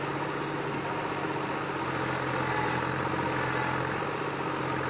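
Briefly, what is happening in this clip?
Tractor engine running steadily as it powers a rear-mounted backhoe digging and dumping soil, the engine note swelling slightly a few times.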